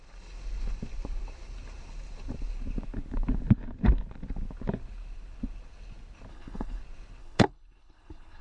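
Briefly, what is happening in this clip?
Off-road 4x4 driving over a rutted, muddy forest track, heard from a camera mounted on the outside of the vehicle.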